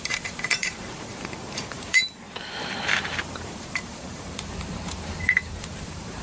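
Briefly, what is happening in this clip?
Bit screwdriver driving small screws into a plastic printer part, with scattered metallic clicks and clinks of the bit and screws.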